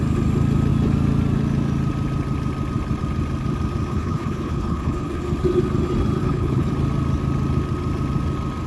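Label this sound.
car engine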